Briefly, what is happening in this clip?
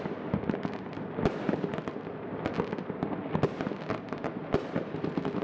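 Many fireworks going off at once, a dense, unbroken stream of overlapping bangs and crackles with no pause.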